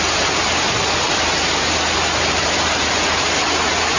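Heavy tropical downpour: rain falling on palms, foliage and thatched roofs as a steady, even hiss.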